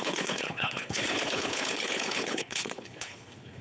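Belt-fed machine gun firing a long burst at about ten rounds a second, with a short break about two-thirds of a second in, the rapid fire stopping about two and a half seconds in. A few separate, quieter shots follow.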